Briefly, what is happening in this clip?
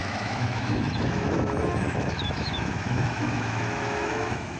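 Heavy eight-wheeled dump truck's diesel engine running steadily under load as the truck crawls over uneven ground.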